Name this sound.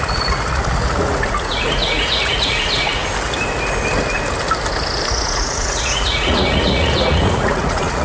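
birds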